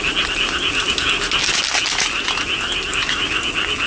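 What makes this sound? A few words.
frog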